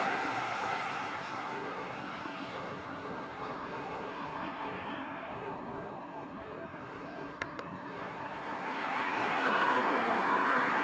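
Vintage Oldsmobile V8 car driving past, engine and tyre noise on the road. It is loud at first, fades as the car moves off, then builds again to a louder pass-by a little after nine and a half seconds in. There is a single sharp click about seven and a half seconds in.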